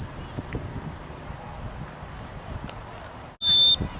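Wind buffeting the microphone, then a short, loud, shrill referee's whistle blast near the end, signalling kickoff.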